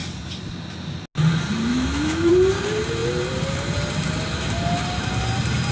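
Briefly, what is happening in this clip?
Solaris Trolino 12 trolleybus's electric traction drive whining as it pulls away.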